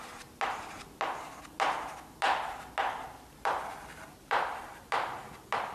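Chalk tapping on a chalkboard as dots are marked one at a time, about eleven sharp taps at an even pace of roughly one and a half a second, each with a short ringing tail: electron dots being drawn around fluorine atoms in a Lewis structure.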